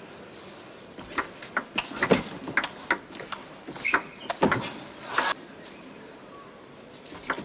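Celluloid table tennis ball clicking back and forth between the players' rubber bats and the table in a fast rally, several sharp clicks a second. The clicks stop about five and a half seconds in and start again near the end.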